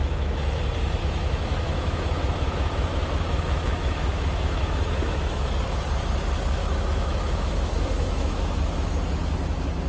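Range Rover Sport SDV6's 3.0-litre V6 diesel engine idling, a steady low rumble.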